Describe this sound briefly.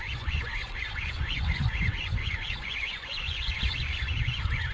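Fishing reel cranked steadily while a hooked fish is brought in, a fast high rippling chatter, over wind and water rushing on the microphone.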